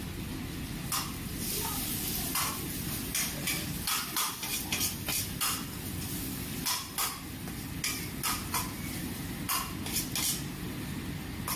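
Steel ladle clanking and scraping against an iron wok in irregular sharp strikes as egg is stirred and broken up, with frying sizzle over a steady low roar.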